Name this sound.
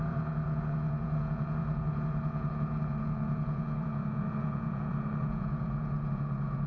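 engine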